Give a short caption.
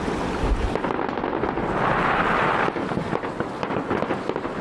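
Fireworks display: aerial shells launching and bursting in a continuous barrage of rapid cracks and bangs.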